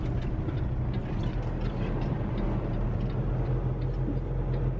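Semi truck's diesel engine running steadily as the truck rolls slowly, heard from inside the cab, with a constant hiss of wind and road noise over a low hum.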